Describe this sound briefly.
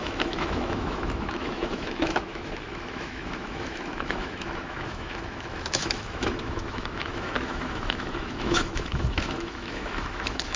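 Mountain bike being ridden along a dirt bush track: a steady, rough rushing and rumbling from the tyres on the ground, with occasional sharp clicks and rattles.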